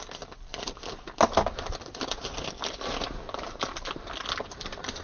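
Clear plastic parts bag crinkling as it is opened and handled, a run of sharp crackles, loudest about a second in and near the end.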